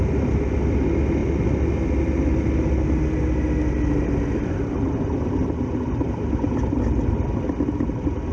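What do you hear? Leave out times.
Triumph Tiger Explorer XRx's three-cylinder engine running while the motorcycle rides along, its pitch rising and falling with the throttle.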